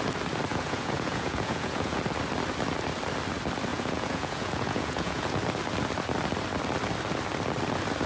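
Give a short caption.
Steady rain falling, an even hiss of drops that does not let up.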